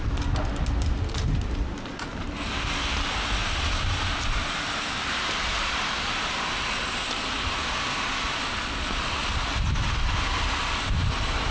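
Outdoor street ambience: low rumble at first, then a steady hiss of wind and distant traffic from about two and a half seconds in, with a couple of low thuds near the end.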